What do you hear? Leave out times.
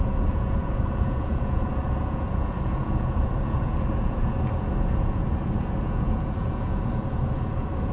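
A car driving slowly, heard from inside the cabin: a steady low drone of engine and tyre noise, with faint scattered ticks.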